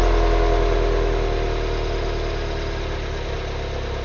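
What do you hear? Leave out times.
Stock exhaust of a 2022 Subaru WRX, its 2.4-litre turbocharged flat-four just started from cold: a high fast idle that slowly settles lower.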